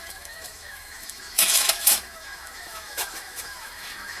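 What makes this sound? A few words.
carburettor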